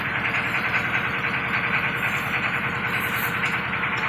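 Steady, even running noise of an engine or machinery in the background, with no separate knocks or strikes.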